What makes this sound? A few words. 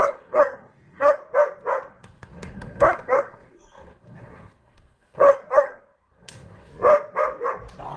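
dog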